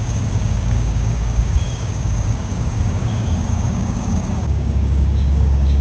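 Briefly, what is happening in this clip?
Steady, high-pitched insect trill, typical of crickets.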